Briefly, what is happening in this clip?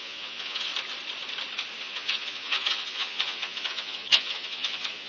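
Hail and heavy rain pelting down.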